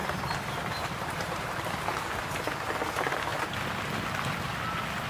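Outdoor ambience: a steady low rumble with scattered soft ticks and crackles at irregular intervals, and a faint short chirp about four and a half seconds in.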